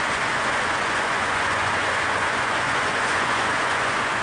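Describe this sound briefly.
Steady rain, an even hiss of many drops that swells and eases gently in loudness.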